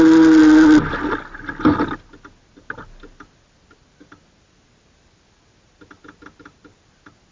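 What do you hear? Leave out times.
Twin brushless electric motors of an RC model speedboat whining under a rush of water, the pitch slowly falling.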